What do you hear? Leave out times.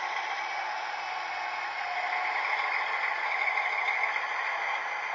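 Piko model of a PKP SU45 diesel locomotive running along the track, its sound decoder playing a diesel engine sound through the model's small speaker.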